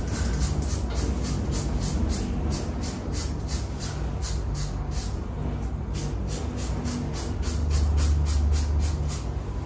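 Razor scraping over a lathered scalp during a head shave, in short quick strokes about three a second, pausing briefly midway and again near the end.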